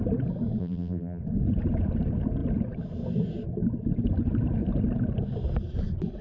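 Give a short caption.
Scuba diver breathing through a regulator underwater.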